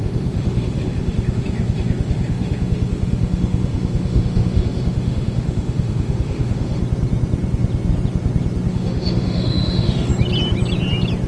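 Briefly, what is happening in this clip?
Outdoor field ambience.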